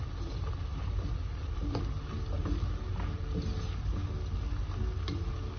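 Diced carrots, green beans and shrimp sizzling in a wok while a spatula stirs them, with a steady frying hiss and a few light scrapes of the spatula against the pan.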